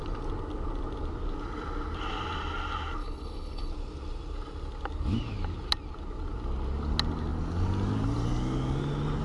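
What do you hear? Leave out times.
Wind rushing over a bicycle-mounted camera's microphone and tyres rolling on asphalt during a ride, with scattered sharp clicks.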